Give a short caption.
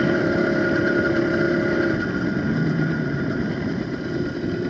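Wildcat PK80 80cc two-stroke motorized-bicycle engine running under way, its pitch shifting up and down with the throttle.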